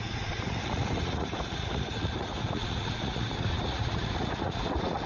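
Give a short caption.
Small boat's outboard motor running steadily under way, a constant low hum with a hiss of wind and water over it.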